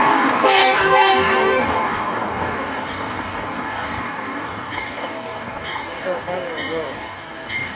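Amtrak diesel locomotive horn sounding a short blast, a chord of several notes, about half a second in. It fades out within a second or so.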